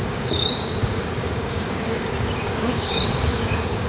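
A mass of honeybees buzzing steadily around an opened nuc and a lifted brood frame: a continuous low hum of many bees. Two short, high, falling chirps come through about half a second and three seconds in.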